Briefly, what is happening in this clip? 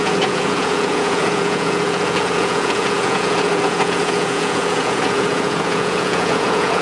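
Engine of a 7¼-inch gauge miniature GP40-outline diesel locomotive running steadily as it hauls a ride-on train, heard from the car just behind it, with a steady drone over the rolling noise of the wheels on the track.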